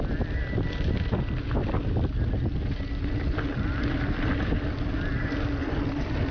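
Wind buffeting the microphone over the rumble and rattle of a mountain bike rolling fast down a dirt and gravel trail, with many small knocks from the bumps.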